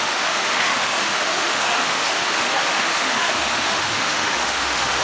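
Steady, even hiss of rain and fast-flowing brown floodwater.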